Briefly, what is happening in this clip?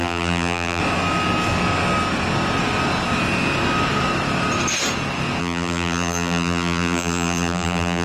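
A heavy engine running steadily.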